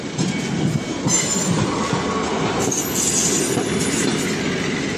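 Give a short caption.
Level-crossing warning bell of AŽD 71 signals ringing steadily while the crossing is closed.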